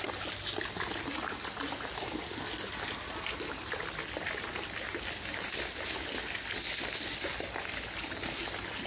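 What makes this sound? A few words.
running water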